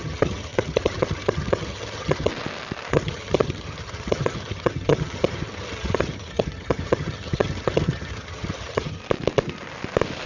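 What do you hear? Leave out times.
Aerial fireworks bursting.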